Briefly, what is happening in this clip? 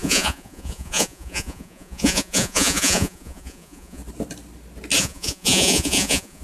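Irregular scraping and crackling as gloved hands work a loudspeaker driver's spider and cone apart.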